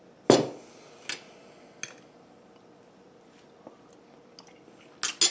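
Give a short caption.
A metal fork clinking on a plate and a hot sauce bottle set down on a countertop.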